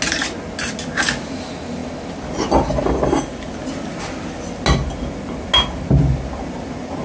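Scattered light metal clicks and knocks as the gearbox cover of a Lucas 16W wiper motor is handled and seated over its greased gear train, with a few sharper taps from about halfway on.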